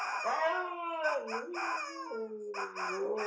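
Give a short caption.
A rubber chicken toy squeezed again and again, giving loud squawks, while a husky howls along in long howls that waver in pitch.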